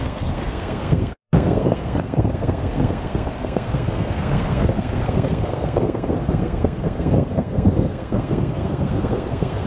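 Wind buffeting the microphone over shallow surf washing up the beach, with splashing as a small child wades and crawls through ankle-deep water. The sound drops out completely for a moment about a second in.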